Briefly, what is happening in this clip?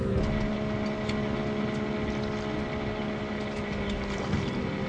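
Minn Kota electric trolling motor running, a steady hum of several held tones, with a few faint clicks over it.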